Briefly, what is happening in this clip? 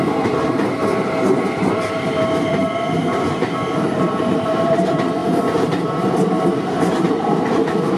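Electric commuter train running over the tracks at the crossing: a steady rumble of wheels on rail.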